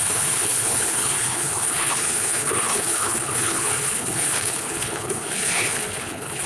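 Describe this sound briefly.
Dosa batter sizzling on a hot nonstick pan as it is poured from a ladle and spread in circles with the ladle's back: a steady hiss that slowly eases off.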